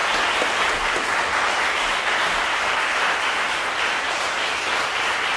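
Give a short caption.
Concert audience applauding.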